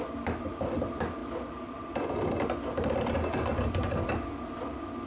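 Steel clicks and clinks of an adjustable bearing puller being fitted and set on a differential carrier, a few separate taps early on, then a quick rattling run of small metal clicks in the middle as its legs and crossbar are worked into place.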